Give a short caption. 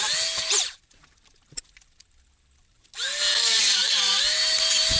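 Handheld rotary tool drilling holes in a copper-clad circuit board: the motor's whine dips each time the bit bites in and recovers as it comes out, in three stretches with short silences between.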